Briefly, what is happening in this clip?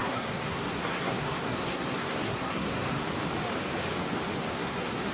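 Flooded Waimea River rushing out across the beach into the shorebreak: a steady rush of churning whitewater.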